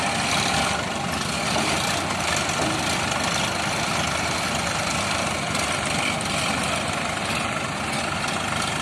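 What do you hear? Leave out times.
Diesel engines of Sonalika farm tractors running steadily, a continuous engine drone with no break throughout.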